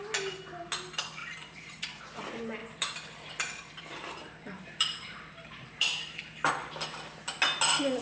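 Cutlery clinking and knocking against bowls and dishes in irregular strikes as people eat a meal.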